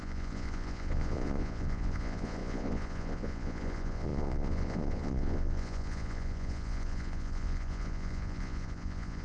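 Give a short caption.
Steady heavy rain on a moving car's windshield in a thunderstorm.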